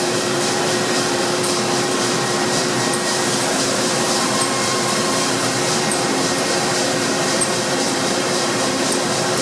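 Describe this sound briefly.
Mori Seiki SL8-C CNC turning center powered up and running, giving a steady mechanical hum with a few held tones, with faint clicks here and there.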